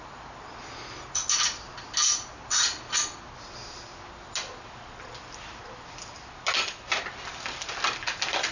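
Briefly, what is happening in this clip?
Metal hand tools, a ratchet, socket and pliers, being picked up, fitted and set down on a metal workbench: scattered clinks and clicks in short clusters.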